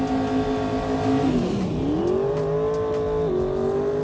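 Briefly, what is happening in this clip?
Drag race car engines revving at high rpm, rising and holding pitch.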